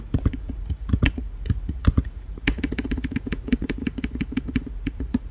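Computer keyboard keys being tapped. There are a few scattered keystrokes at first, then a quick, even run of about five taps a second from about halfway through.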